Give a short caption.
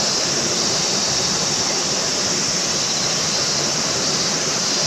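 A steady evening chorus of insects in a rice field: a continuous high-pitched trilling drone, with shorter pulsed calls coming and going over it.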